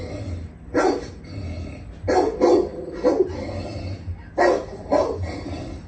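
Dog barking at a large snake: about eight short barks at uneven intervals, some coming in quick pairs.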